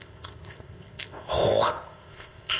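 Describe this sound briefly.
A person chewing a mouthful of pancake, with faint wet mouth clicks.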